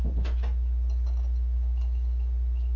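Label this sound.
hum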